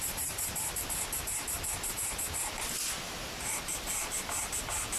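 Coloured pencil scratching faintly on squared notebook paper in quick, short back-and-forth strokes, about five a second, as it goes back over a drawing's outline, with a brief pause about three seconds in.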